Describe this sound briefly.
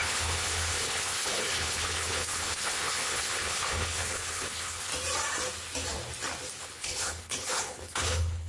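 Ground spices (turmeric, chilli, cumin and coriander powder) hitting hot oil in a metal kadai: a sudden loud sizzle that slowly dies down while the masala is stirred with a metal spatula.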